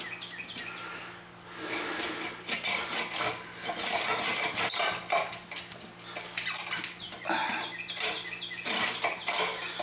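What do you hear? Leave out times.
Coarse-toothed hand saw cutting through an old wooden axe handle at the head, in several spells of quick back-and-forth strokes with short pauses between.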